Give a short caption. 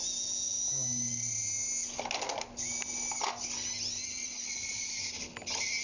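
The small electric servo motors and gears of a hobby-built block-handling robot whining as they run.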